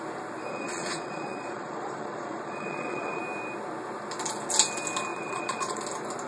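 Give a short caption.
Manual toothbrush scrubbing teeth through a mouthful of beer, a steady wet brushing noise.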